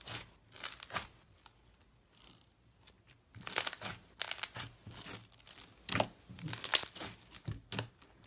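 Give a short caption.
Crunchy foam-bead slime being squished, kneaded and pressed by hand, making irregular runs of crackling and popping.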